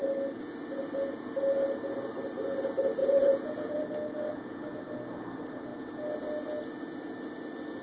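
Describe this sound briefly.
Morse code (CW) signal received on a SoftRock 40-meter software-defined radio kit: a steady-pitch tone keyed on and off in dots and dashes over band hiss.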